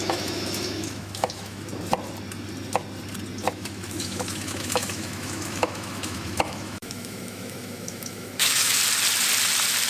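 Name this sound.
frying meat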